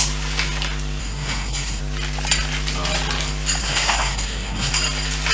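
Metal tent pegs clinking against one another as they are packed into a stuff sack, with irregular clicks and the rustle of the bag.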